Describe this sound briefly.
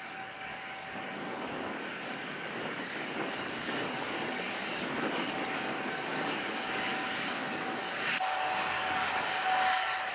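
Jet airliner engines running: a steady rushing noise with a thin, even whine over it, growing gradually louder.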